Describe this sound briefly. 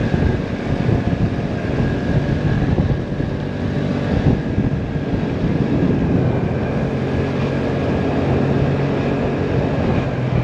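Vespa scooter's engine running steadily while riding, with road and wind noise.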